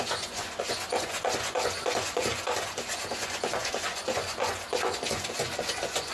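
Thick, coarsely ground moong dal batter being beaten by hand in a metal bowl: a rhythmic wet slapping, about three strokes a second. The batter is being whipped in one direction to beat air into it so it turns light and fluffy.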